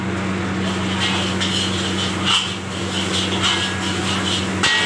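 Metal ladle scraping and clanking against a steel wok as fried rice is stir-fried, in repeated short strokes about every half second, with a steady low hum underneath. Near the end the wok rings with one sharper metallic clang.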